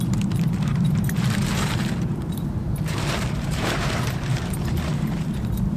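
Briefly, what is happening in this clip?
Plastic carrier bag rustling and crinkling in several bursts as litter is handled into it.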